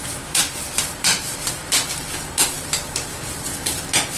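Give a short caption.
Hands pressing and patting a soft ball of dough on an oilcloth tabletop.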